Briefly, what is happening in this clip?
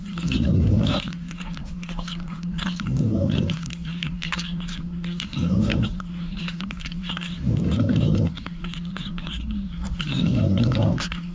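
Newborn French bulldog puppies suckling, with small wet clicks and smacks.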